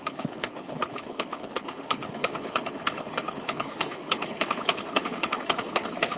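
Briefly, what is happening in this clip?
2000 Yamaha Big Bear 400 ATV driveline knocking: a rapid, even clacking over the running engine.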